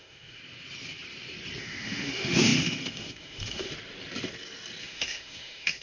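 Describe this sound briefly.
A die-cast Hot Wheels car rolling down orange plastic track.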